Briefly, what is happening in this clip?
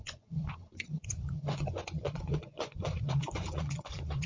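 Close-miked chewing of a mouthful of rice and curry, a dense irregular run of quick mouth clicks over a low pulsing rumble.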